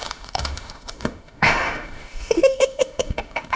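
Small plastic pouch crinkling and crackling in the hands as it is squeezed, then a burst of laughter with giggling near the end.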